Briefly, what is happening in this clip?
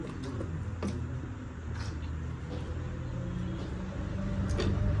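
People eating rice and curry by hand from steel plates.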